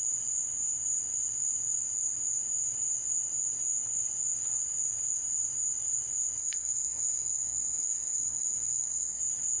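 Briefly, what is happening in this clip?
Night insects trilling in one steady, high, unbroken tone, with a fainter regular pulsing above it.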